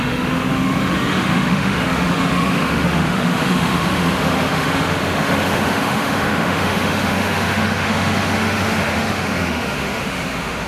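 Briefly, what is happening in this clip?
Single-car diesel railcar approaching and passing an unguarded level crossing.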